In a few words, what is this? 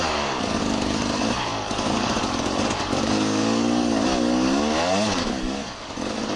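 motorcycle engine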